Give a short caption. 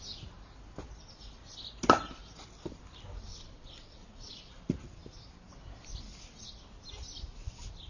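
Axe blows splitting firewood on a chopping block.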